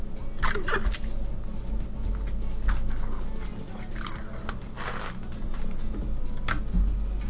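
Protective plastic film being peeled off laser-cut acrylic case pieces in several short crackling pulls, with a few sharp clicks from handling the acrylic.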